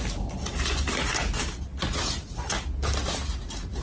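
US dollar bills rustling and crinkling as they are sorted and counted by hand, a string of irregular short, crisp rustles.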